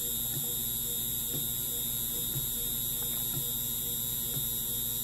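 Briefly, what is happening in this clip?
Stepper motor driving a 3D-printed PLA nut along its screw, moving a carriage loaded with 2 kg on PLA bushings over steel rods during an endurance stress test.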